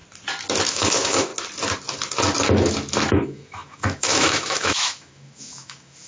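Wooden rolling pin rolled over pecans on a plastic cutting board, the nuts crackling and crunching as they are crushed, in about three passes with the loudest crunch about two and a half seconds in.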